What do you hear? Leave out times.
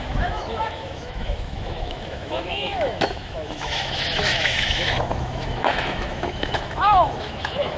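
Skateboards rolling on concrete with a low wheel rumble, broken by sharp board clacks and impacts.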